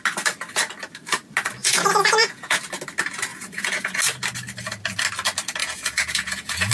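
A thin plastic bottle being cut open, first with a knife and then with scissors: a run of irregular sharp clicks, crunches and scraping snips.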